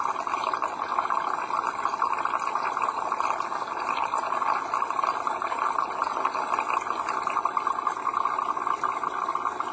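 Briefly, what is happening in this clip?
Small electric motor of an HO-scale model accessory humming steadily.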